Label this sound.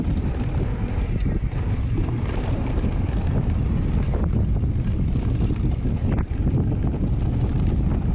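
wind noise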